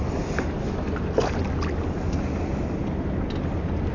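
Steady wind rumble on the microphone and water lapping against a small boat's hull, with a few light clicks and taps, the sharpest about one and a half seconds in.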